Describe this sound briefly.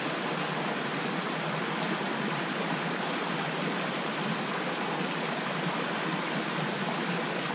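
Small stream's water flowing steadily, an even rush that neither rises nor breaks.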